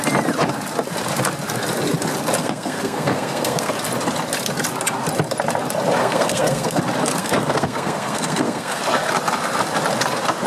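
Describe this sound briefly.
MTT-136 rubber-tracked robotic vehicle driving over a forest floor: a continuous clattering, crunching running noise of the tracks over brush and fallen branches, broken by many sharp cracks and snaps.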